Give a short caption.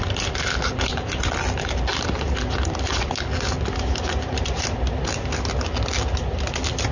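Panini Marvel Versus trading-card flow-pack wrapper being torn open and crinkled by hand: a dense, irregular run of crackles and sharp clicks.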